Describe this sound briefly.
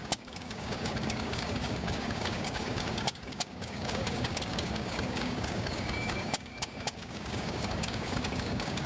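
Vintage stationary engines running.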